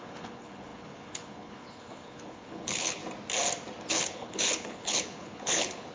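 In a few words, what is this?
ratchet wrench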